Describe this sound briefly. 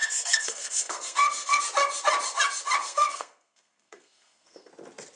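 Flat file rasping back and forth in rapid strokes through a slot in a jet ski's hull deck, a squeaky scrape, shaping the opening for a new cleat.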